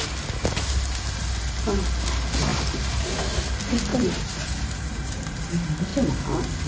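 Negima yakitori (chicken and leek skewers) sizzling on a commercial gas grill burning charcoal, with a few small pops.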